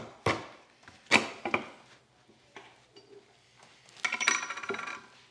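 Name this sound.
vise parts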